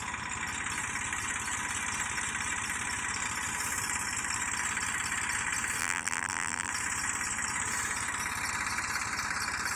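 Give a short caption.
Farm tractor engine running steadily at low speed, driving a spray pump that feeds a long hose to a hand-held spray gun.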